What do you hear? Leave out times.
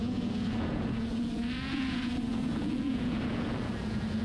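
Traxxas Aton quadcopter drone in flight: a steady, loud motor and propeller hum.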